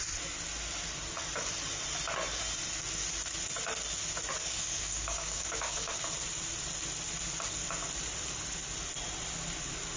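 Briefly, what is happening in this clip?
Chopped onions sizzling in hot oil in a nonstick kadhai, with a spatula scraping and knocking against the pan as they are stirred.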